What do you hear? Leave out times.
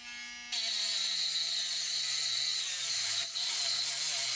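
WL-800 micro rotary grinder running with a small motor whine.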